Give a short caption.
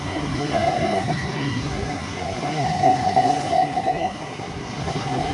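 Southeastern Electrostar electric train moving along the platform with a low rumble from its wheels.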